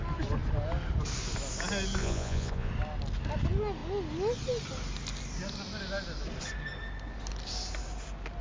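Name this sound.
spray can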